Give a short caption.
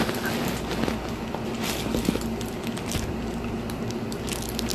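Gum being chewed close to a phone's microphone: irregular small clicks and smacks, with faint rustling from the phone being handled.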